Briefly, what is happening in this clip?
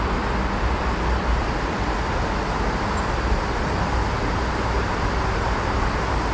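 Steady road traffic noise: an even rushing hum of many vehicles with no single one standing out.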